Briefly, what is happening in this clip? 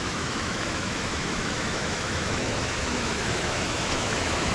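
Small waterfall cascading over rocks into a shallow creek.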